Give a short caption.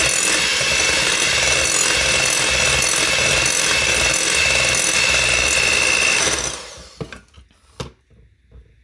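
Electric hand mixer beating egg whites and sugar in a glass bowl.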